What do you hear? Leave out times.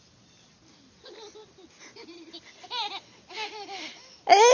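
A toddler's voice.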